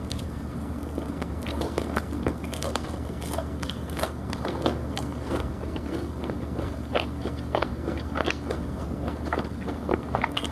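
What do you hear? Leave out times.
Crispy-skinned fried chicken with cheddar cheese seasoning being bitten and chewed close to the microphone: a dense, irregular run of sharp crunches and crackles.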